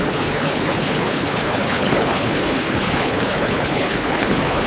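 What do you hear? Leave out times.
Steady hiss and room noise of a low-quality recording.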